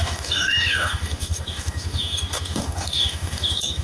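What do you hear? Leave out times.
Dry sand-cement lumps crushed and crumbled by hand, the gritty sand crunching and pouring through the fingers. A steady low hum and many short high chirps run underneath.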